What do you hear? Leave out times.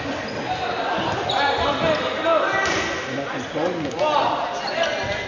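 Indoor volleyball rally in a large gymnasium: players and onlookers calling out and talking over each other, with the ball being struck several times, all echoing in the hall.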